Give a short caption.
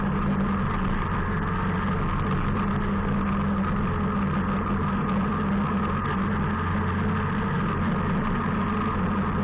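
Motorcycle engine running steadily at an even pitch while riding, heard close from a camera mounted on the bike.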